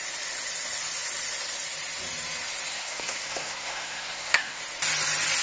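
Masala paste sizzling in hot oil in a pan, with a few light scrapes. About four and a half seconds in there is a sharp knock, and then the sizzle jumps suddenly louder and brighter as raw beef chunks are tipped into the hot masala.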